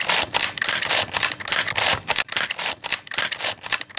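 Irregular quick clicks and scratchy rustles, several a second, with no steady tone beneath them.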